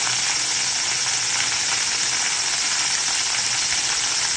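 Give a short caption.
Spring-fed waterfall: a constant, even rush of falling and splashing water.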